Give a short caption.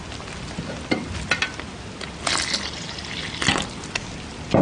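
Wire whisk stirring flour and water in a stainless steel bowl as water is poured in, with irregular sudden clacks and scrapes of the whisk against the bowl.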